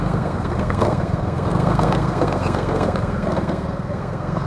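Motor scooter's small engine running steadily while riding, with wind rushing over the microphone.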